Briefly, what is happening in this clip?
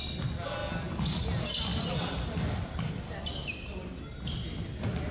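Volleyball play on an indoor court, with sharp ball hits and short squeaks of shoes on the wooden floor echoing in a large gym.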